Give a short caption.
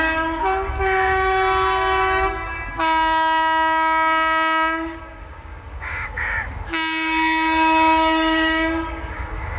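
WAP-4 electric locomotive horn sounding a series of long blasts on approach.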